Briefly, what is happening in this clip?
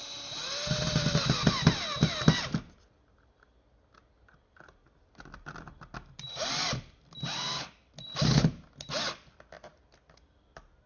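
Cordless drill driving screws into the wall to mount a thermostat base.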